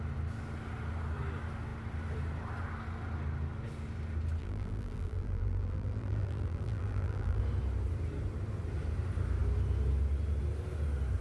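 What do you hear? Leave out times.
Volvo B7TL bus's 7.3-litre D7C diesel engine and ZF six-speed automatic driveline heard from the upper deck while under way.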